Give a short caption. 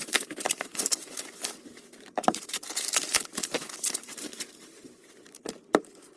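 Plastic bubble wrap being pulled off a package and crumpled by hand.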